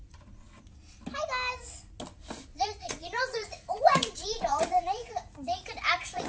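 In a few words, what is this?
child voice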